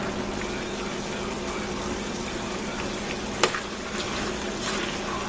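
Thick ground-beef sloppy joe sauce bubbling and simmering in a stainless steel pot, a steady soft hiss, with a single sharp click about three and a half seconds in.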